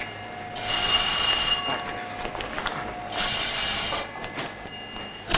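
Telephone bell ringing in bursts of about a second, twice, over a faint steady tone that stops about halfway through; a sharp click near the end.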